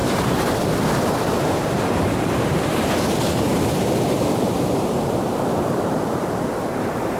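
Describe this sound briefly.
Ocean surf breaking on a sandy beach in slow surges.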